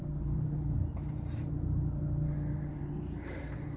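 Minn Kota electric trolling motor running steadily under way, a low even hum.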